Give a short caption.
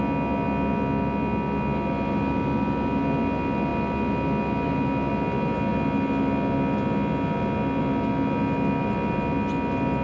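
Airbus A320-214 cabin noise while climbing after take-off: the CFM56-5B turbofan engines running steadily over a low rush of air.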